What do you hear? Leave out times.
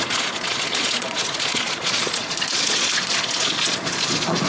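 Thin polyethylene plastic bag crinkling and rustling as it is rolled up tightly by hand around a paracord loop, with many small crackles.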